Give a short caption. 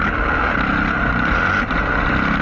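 Yamaha YZ450F's single-cylinder four-stroke engine being ridden hard, revs rising and falling again and again through the track's jumps and turns. A few sharp knocks break through along the way.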